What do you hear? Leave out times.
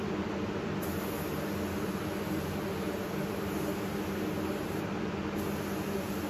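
Steady air-driven hiss and hum of a gravity-feed paint spray gun laying red colour coat over a primed fender, together with the paint booth's ventilation running.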